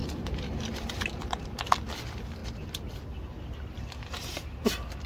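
Light handling noises as things are picked up and moved: scattered faint clicks and rustles, a sharp tick about two seconds in, and a louder crinkling rustle near the end.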